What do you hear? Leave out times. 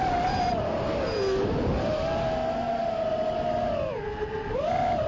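FPV drone's electric motors and propellers whining, heard from the onboard camera, several close pitches rising and falling together with the throttle.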